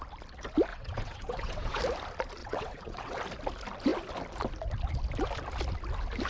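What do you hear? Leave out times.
Kayak paddling on open water: paddle blades dipping and splashing, with water sloshing against the hull.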